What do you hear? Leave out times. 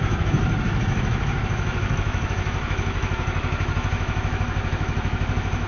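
Woodland Mills sawmill engine running steadily throughout, with several short knocks spread through it as wooden bowl blanks are moved about on the mill bed.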